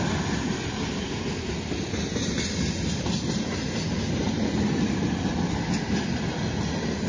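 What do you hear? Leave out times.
Long freight train of open-top hopper cars rolling past close by: a steady loud rumble of steel wheels on rail with a clacking over the rail joints, swelling and easing slightly as the cars go by.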